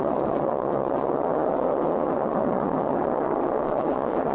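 Steady rushing rumble from the Delta II rocket explosion, as the cloud of burning debris rains down.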